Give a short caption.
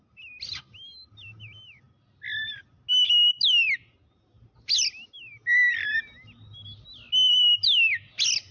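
Oriental magpie-robin singing.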